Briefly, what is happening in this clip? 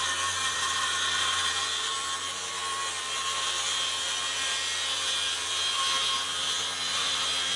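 Cordless DeWalt brushless circular saw running steadily under load as its blade cuts a straight line through a countertop, with a steady whine over the cutting noise.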